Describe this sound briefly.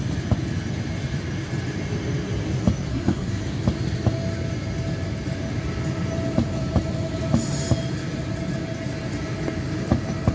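CP Alfa Pendular (class 4000 Pendolino) electric tilting train pulling out of the station, its traction equipment giving a steady whine over a rolling rumble.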